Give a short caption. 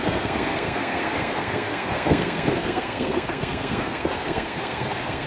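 Surf breaking and washing up a sandy beach, with wind buffeting the microphone.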